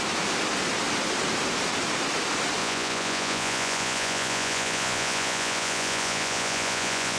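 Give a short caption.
Water spilling over the gates of a river dam and crashing into churning white water below: a loud, steady rush whose tone shifts slightly a few times.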